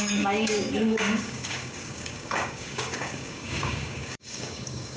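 A person's voice for about the first second and a half, then soft scattered knocks of a metal ladle against a steel pot of greens in simmering water.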